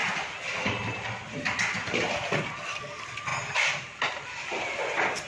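Wiring work inside an electrical distribution board: hands and tools handling wires and the RCCB give three sharp clicks in the second half, over faint background chatter.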